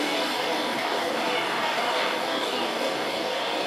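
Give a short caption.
MAP-gas hand blowtorch burning with a loud, steady hiss as its flame chars the wood surface.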